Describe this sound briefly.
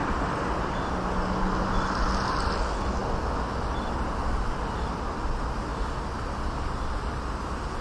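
Steady city background noise, mostly road traffic.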